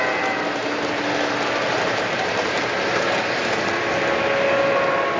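O-scale model freight train cars rolling past on three-rail track, a steady rolling clatter of the wheels. Thin steady tones come and go over it, with a longer one starting about two-thirds of the way through.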